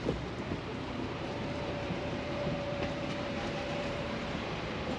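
Marcopolo Paradiso G7 1050 coach stopped at its terminus with its engine running: a steady mechanical noise, with a faint steady whine for a few seconds in the middle.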